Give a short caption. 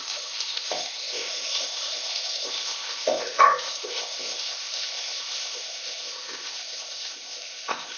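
Sliced onion and red bell pepper rings sizzling steadily in oil in an aluminium pan over low heat. A wooden spoon stirs them, knocking and scraping against the pan several times.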